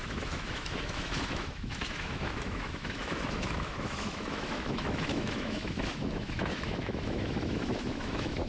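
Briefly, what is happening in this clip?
Wind rushing over an action camera's microphone on a fast mountain-bike descent, with tyre noise and frequent knocks and rattles from the bike, a 2023 Specialized Epic Evo, bouncing over a rocky, leaf-covered trail.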